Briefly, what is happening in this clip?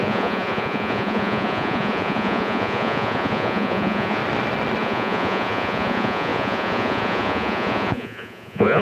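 CB radio receiver hissing with steady band static on channel 6 (27.025 MHz), squelch open between transmissions, with faint steady whistling tones coming and going under the hiss.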